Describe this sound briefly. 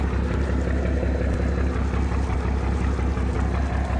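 Boat engine running steadily with an even, deep hum.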